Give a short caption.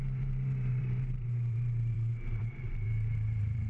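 Motorcycle engine running steadily at road speed, picked up by a handlebar-mounted camera.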